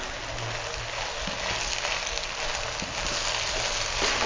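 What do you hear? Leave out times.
Schezwan noodles and vegetables frying in a pot with a steady sizzle while being stirred and tossed with a wooden spatula, after spring onion greens are added.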